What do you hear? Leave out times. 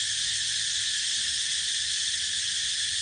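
Steady, dense high-pitched chorus of insects buzzing without a break.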